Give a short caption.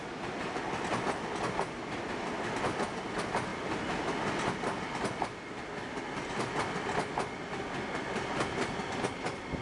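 Long Island Rail Road electric multiple-unit train passing close by, wheels clacking over the rail joints.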